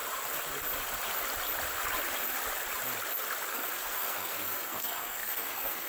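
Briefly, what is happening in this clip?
Shallow stream running over a rocky bed through riffles: a steady rushing babble of water.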